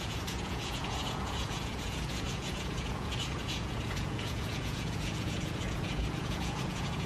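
Scratch-off card being scraped with the edge of a popper fishing lure: a continuous run of quick, light scratching strokes.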